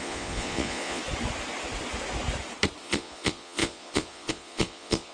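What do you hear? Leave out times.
A tool striking wood.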